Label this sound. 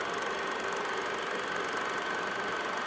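machine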